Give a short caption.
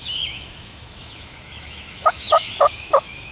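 Turkey calling in short sharp notes: a quick run of four.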